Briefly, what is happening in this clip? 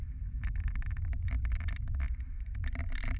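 Steady low rumble and wind buffeting on the microphone of a sled moving fast along a packed snow trail, with frequent short knocks and rattles as it goes over bumps.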